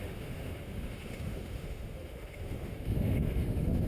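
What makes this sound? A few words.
skis on snow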